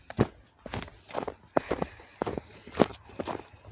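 Footsteps crunching through snow, uneven steps about two to three a second.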